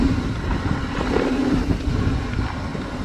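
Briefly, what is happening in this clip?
Mountain bike riding down a dirt singletrack, heard from a chest-mounted camera: wind rushing over the microphone and tyres rumbling over the trail.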